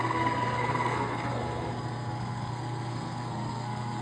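Bulgarian engine lathe running with a steady whine; about a second in the spindle is declutched and the whine falls in pitch as the chuck coasts to a stop, while the motor keeps running with a steady hum.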